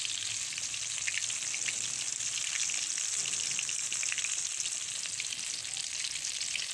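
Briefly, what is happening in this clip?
Hot oil sizzling steadily in a karahi, with a dense fine crackle, as flour-coated chicken pieces deep-fry.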